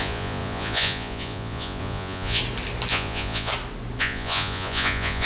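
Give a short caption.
Scissors snipping through king crab leg shell.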